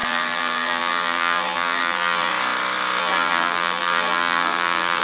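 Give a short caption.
DeWalt DCF890 cordless 3/8-inch impact wrench, converted to a 1/4-inch hex chuck, hammering steadily without a break as it drives a long screw into a wooden log.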